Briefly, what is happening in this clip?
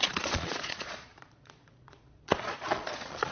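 Rustling and crinkling handling noise close to a phone's microphone, in two long stretches.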